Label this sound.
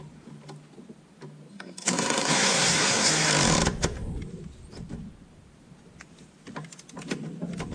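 power ratchet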